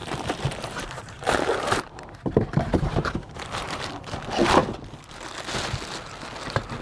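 Plastic packaging bag crinkling and rustling in irregular bursts as the crossbow stock assembly wrapped in it is pulled out of its cardboard box.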